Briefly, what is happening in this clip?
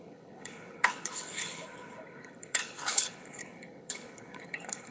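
A wire-mesh skimmer and a steel ladle clink and scrape against a steel bowl and a metal kadhai in four short bursts of clatter as boiled watermelon-rind pieces are scooped out and tipped in. Water splashes from the ladle poured over the skimmer.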